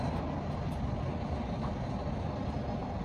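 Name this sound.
machinery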